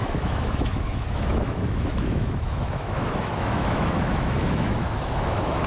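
Heavy wind buffeting the microphone, a steady low rumble, over surf washing against shoreline rocks.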